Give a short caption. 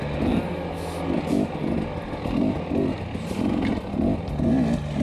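Dirt bike engine running on a rough trail, its revs rising and falling in quick repeated surges as the throttle is worked, over a steadier low engine drone.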